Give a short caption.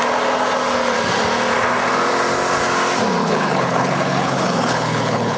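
An old Ford sedan's engine revving hard as the car powerslides on a gravel road, its tyres spinning over loose gravel.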